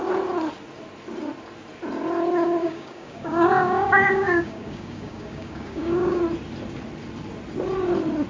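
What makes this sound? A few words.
cat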